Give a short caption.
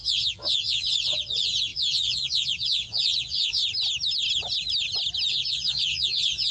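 Chickens: a dense, continuous high cheeping with short lower clucks scattered throughout.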